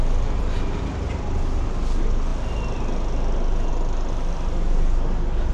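Steady rumble of road traffic on a town street, with no single sound standing out.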